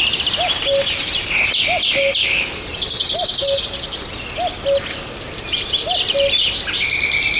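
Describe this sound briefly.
Woodland birdsong: several small birds chirping and trilling.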